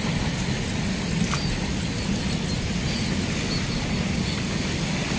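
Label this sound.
outdoor ambience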